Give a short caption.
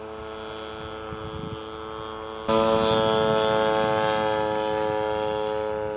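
Zenoah G-38 two-stroke gas engine of a quarter-scale radio-control biplane in flight. It grows louder as the plane approaches.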